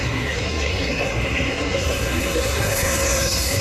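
Intermodal freight train's container cars rolling past, a steady noise of steel wheels on the rails that grows a little louder after about three seconds.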